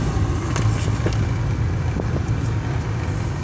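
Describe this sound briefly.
Car driving, heard from inside the cabin.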